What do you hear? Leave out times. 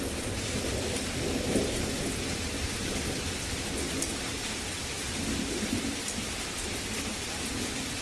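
Heavy rain falling steadily.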